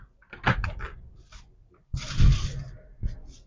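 Aluminium foil sheet crinkling as it is handled and turned on a clipboard. A couple of light clicks come first, and a short rustle about two seconds in is the loudest.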